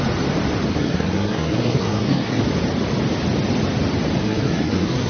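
Large waterfall, the Iguazu Falls, with water rushing and crashing down in a steady, deep, even noise.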